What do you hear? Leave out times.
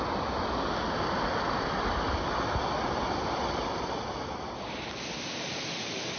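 Rushing water: a waterfall pouring down right over the microphone.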